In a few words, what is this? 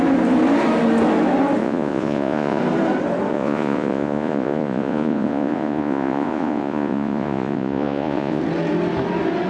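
race car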